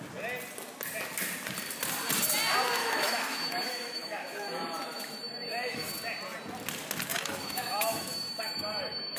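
Chatter of many voices echoing in a large sports hall, broken by scattered thuds and clicks, with a thin steady high tone that sounds twice.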